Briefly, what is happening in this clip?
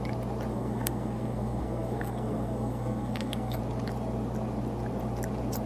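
A cat licking and mouthing the tip of an oral syringe of liquid medicine: faint, wet little mouth clicks in small scattered clusters.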